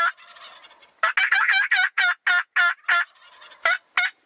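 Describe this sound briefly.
Turkey yelping.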